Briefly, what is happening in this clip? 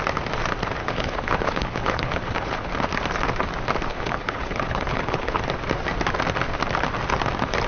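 Light rain pattering steadily on an umbrella overhead, a dense spatter of small drop ticks, with the walker's footsteps on a wet gravel path mixed in.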